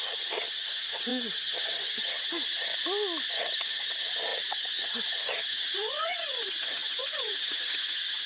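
Short hooting calls that rise and fall in pitch, about seven of them spaced a second or so apart, the longest one near the end, over a steady high-pitched insect drone.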